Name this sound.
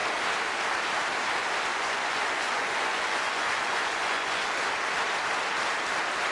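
audience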